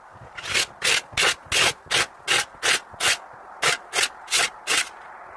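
Footsteps crunching on packed snow, about a dozen quick steps in a steady rhythm with a brief pause in the middle.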